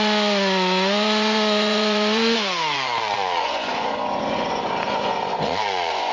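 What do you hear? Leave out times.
Husqvarna 340 two-stroke chainsaw running at full throttle as it cuts through log rounds, its pitch sagging briefly now and then as the chain loads up in the wood.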